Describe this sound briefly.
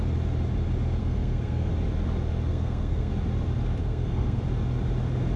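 Cessna 172R's four-cylinder Lycoming engine and propeller droning steadily in cruise-to-approach flight, heard from inside the cabin.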